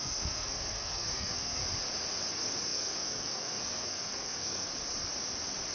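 Steady, high-pitched chorus of insects singing without a break, over a faint, even low rush.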